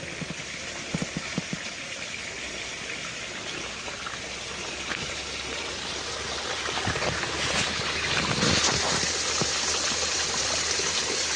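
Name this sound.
spring water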